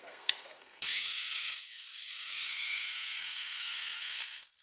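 A 4.5-inch angle grinder with a thin Osborn cutoff wheel cutting through a rusted, seized steel exhaust manifold bolt and nut. The harsh, high-pitched grinding of wheel on steel starts abruptly about a second in, eases off briefly near the end and picks up again.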